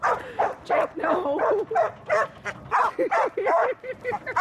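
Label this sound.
dog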